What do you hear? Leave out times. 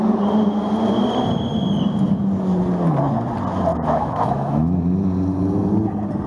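Rally cars racing on a sprint stage, their engines revving hard and rising and falling in pitch again and again as they accelerate and change gear. There are several short, high tyre squeals as the cars slide through corners.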